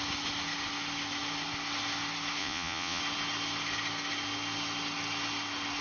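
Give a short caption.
New Holland VL660 grape harvester running steadily while it harvests along a vine row: an even machine noise with a constant hum that does not rise or fall.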